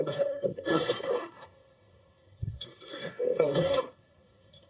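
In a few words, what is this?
cooking pot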